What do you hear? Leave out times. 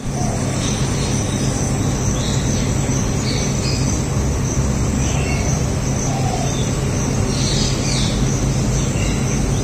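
Insects trilling steadily in a high, continuous drone over a low steady hum, with scattered short bird chirps.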